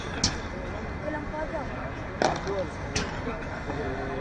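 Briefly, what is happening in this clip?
Padel ball being struck by the players' rackets and bouncing during a rally.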